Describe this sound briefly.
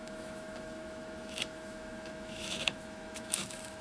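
Masking tape being peeled off car bodywork from beside a silicone-bonded trim strip, in two rasping pulls with a few small clicks, over a steady faint hum.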